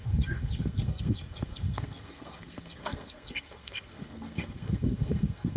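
An Oldenburg gelding's hooves thudding dully on sand arena footing at a trot, in two spells of beats. Over the first half a bird sings a quick run of falling chirps.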